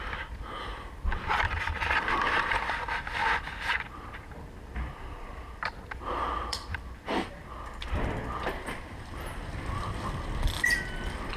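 BMX bike rattling over cobblestone paving, with scattered sharp clicks, knocks and scraping noises and a brief squeak near the end.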